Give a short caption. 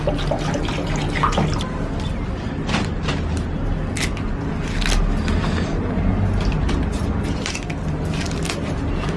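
Hands handling wet food in steel bowls, giving many small wet crackles and squelches.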